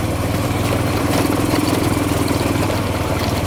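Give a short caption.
Motor scooter's small engine running steadily as it rides over a rough stony track, the note swelling and easing a little with the throttle.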